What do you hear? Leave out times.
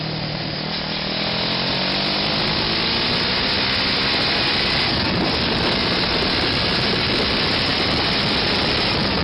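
Small buggy engine running while driving, with a buzzy, chainsaw-like sound.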